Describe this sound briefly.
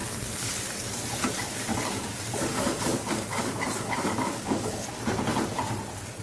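Sea bass fillets sizzling in hot oil in a frying pan on a gas burner, a steady frying hiss just after the fillets have been flipped, with a steady low hum underneath.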